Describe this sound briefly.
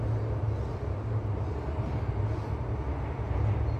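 MTR M-Train electric multiple unit running between stations, heard from inside the carriage: a steady, loud low rumble of wheels and running gear.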